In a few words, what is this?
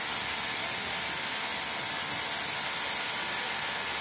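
sewing machine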